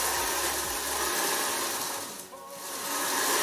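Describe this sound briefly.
Stepper motors driving a home-built CNC router gantry along its y-axis gear rack and linear rails, a steady machine whirring.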